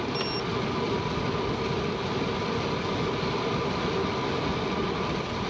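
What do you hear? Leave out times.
Steady rush of wind and tyre noise on a road bike rolling along a tarmac road, picked up by a bike-mounted camera.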